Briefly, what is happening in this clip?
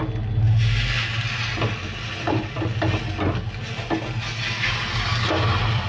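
A metal spatula scrapes and clinks against a steel pan as an egg omelette is worked loose and flipped. It gives about nine sharp clicks.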